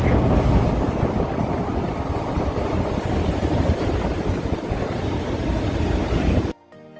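Loud engine and wind noise from a moving vehicle or aircraft, steady throughout and heaviest in the low range, starting and stopping abruptly at clip cuts.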